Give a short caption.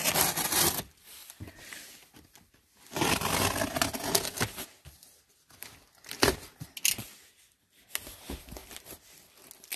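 Cardboard shipping box being torn open by hand.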